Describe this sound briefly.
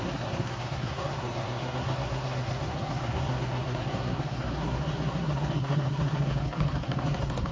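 Saab 9-3's four-cylinder Ecopower turbo engine idling steadily, heard up close in the open engine bay. This is the running sound the owner puts forward as an engine problem.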